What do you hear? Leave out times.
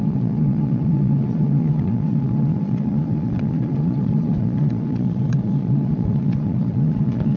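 Cabin noise in an Airbus A340 on final approach with flaps extended, heard from a window seat over the wing: a steady low roar of airflow and the jet engines, with a steady high hum running through it.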